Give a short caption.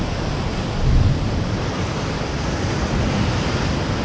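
Ocean swell washing and breaking against the granite rocks below, mixed with wind buffeting the microphone.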